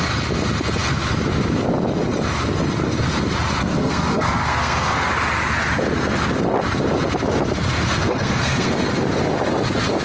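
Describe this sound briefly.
Diesel-electric locomotives of a freight train, DXB, DC and DXC classes working together, running steadily and loudly as they approach at low speed.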